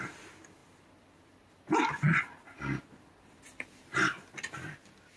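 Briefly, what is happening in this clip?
A Shiba Inu giving a few short barks and grumbling growls.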